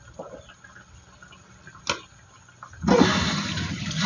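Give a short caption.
A few light knocks and clicks.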